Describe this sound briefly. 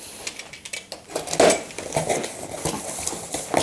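A large cardboard box being handled and opened: a series of knocks and scuffs as it is set down and its flaps are pulled open.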